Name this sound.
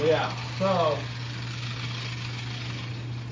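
angle grinder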